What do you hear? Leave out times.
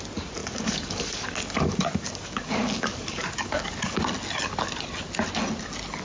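German Shepherd dog chewing pieces of Wiener sausage fed from a hand: an irregular run of short, close chewing clicks.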